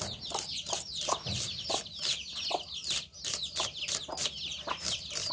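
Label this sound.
chicken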